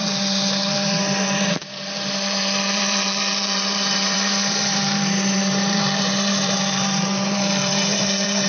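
Huanyang VFD spindle of a CNC router running at speed, its bit milling through clear polycarbonate sheet: a steady pitched hum with a cutting hiss over it. A click and a brief drop in level about one and a half seconds in.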